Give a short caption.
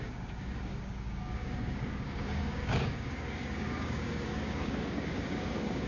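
Heavy diesel earthmoving machinery running steadily under load.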